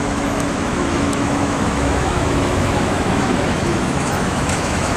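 Steady road-traffic noise, with car engines running, and a faint low hum that fades out about two seconds in.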